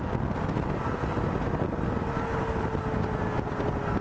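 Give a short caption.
A car's engine pulls hard with its pitch climbing steadily.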